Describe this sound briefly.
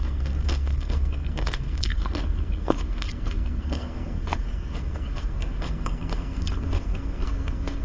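Close-up chewing and biting of food, with frequent short, crisp crunches and wet mouth clicks, over a low steady hum.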